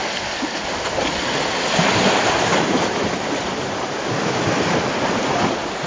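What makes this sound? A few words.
waves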